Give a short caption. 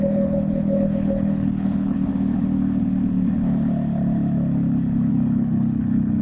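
Yamaha XSR155's 155 cc single-cylinder engine running under way at cruising speed, heard from the rider's helmet.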